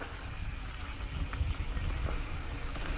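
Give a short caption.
Mountain bike riding down a rocky trail: wind buffeting the microphone, with scattered knocks and rattles from the tyres and bike over rock.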